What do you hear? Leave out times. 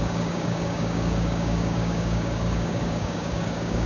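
Trane XR14 heat pump outdoor unit running just after start-up: a steady hum from its Alliance scroll compressor and the top-discharge condenser fan turning.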